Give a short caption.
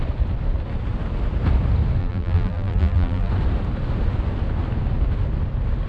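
Wind buffeting a GoPro's microphone as a mountain bike rolls along a dirt trail, with a few brief knocks and rattles from the bike over rough ground.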